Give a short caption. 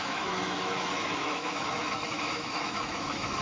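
Steady hiss of escaping steam from GWR steam railmotor No. 93.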